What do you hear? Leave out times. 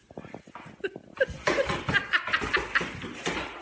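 Human laughter.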